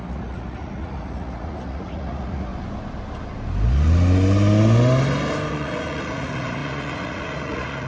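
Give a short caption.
2007 Mercedes-Benz CLK350's 3.5-litre V6 pulling away under acceleration. After a low steady rumble.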